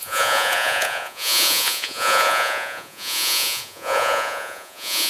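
A man taking deep, forceful breaths in and out through the nose as a pranayama breathing exercise: a run of about seven loud breathy rushes, roughly one a second.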